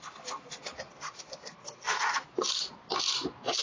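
Hand tools on a steel scooter wheel rim: light metal clicks as nuts are fitted, then four short rasping bursts from about two seconds in as a socket wrench turns the wheel nuts.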